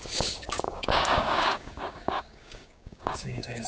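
Tank water splashing and dripping as hands lift a short-necked turtle out, with a hissing splash about a second in and a few sharp knocks, the loudest a little after three seconds.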